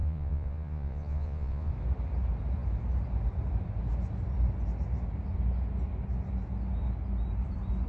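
Wind buffeting the microphone outdoors: a low, gusty rumble that rises and falls without pause.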